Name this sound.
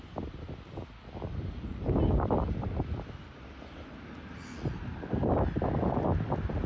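wind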